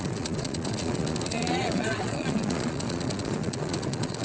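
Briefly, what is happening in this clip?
A vehicle driving on a dirt road: steady engine and road noise, with a few short high chirps over it.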